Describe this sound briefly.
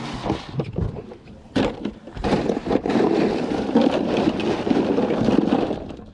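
Knocks and clunks at an ice-filled cooler.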